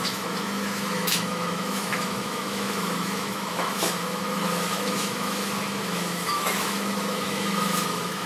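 Potter's wheel motor humming steadily as it spins a vase of wet clay being shaped by hand, with a few short clicks, the loudest about a second in.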